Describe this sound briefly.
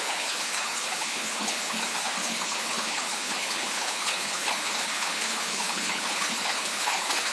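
Steady rain falling on a garden.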